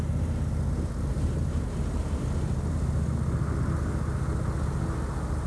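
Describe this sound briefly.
2014 Indian Chief Vintage's Thunder Stroke 111 V-twin engine running steadily while the motorcycle cruises in traffic.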